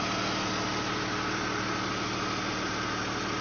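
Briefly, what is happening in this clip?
BMW X5 engine idling steadily with the air conditioning switched on, while the electric radiator cooling fan stays silent: the fan has failed even though it is getting current.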